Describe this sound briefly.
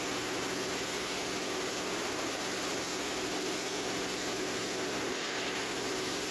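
Steady mechanical hum and hiss.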